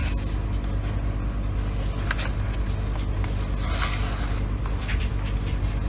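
Cardstock flaps of a scrapbook waterfall mini album being lifted and flipped by hand: a few faint paper rustles and slides, the clearest about three and a half seconds in, over a steady low hum.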